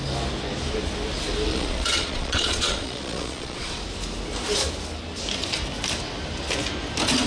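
A few sharp clicks and clinks over a steady café background hum, from handling a rotary wall payphone and its handset; the loudest come about two to two and a half seconds in and again near the end.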